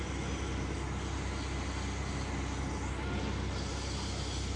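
Trailer concrete pump and concrete mixer truck running while the truck unloads concrete into the pump's hopper: a steady low engine hum under an even machine noise that does not change.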